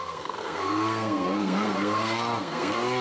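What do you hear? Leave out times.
A large RC aerobatic model airplane's engine and propeller running, its pitch rising and falling in long sweeps.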